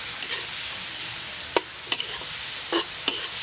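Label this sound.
frying food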